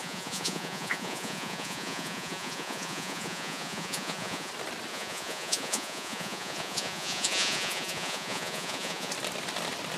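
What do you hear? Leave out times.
Steady rain falling, an even hiss with scattered sharp ticks of drops striking nearby.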